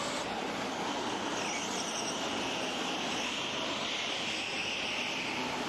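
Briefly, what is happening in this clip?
Several racing karts' small engines running hard as they lap an indoor track, with tyres squealing on and off through the corners.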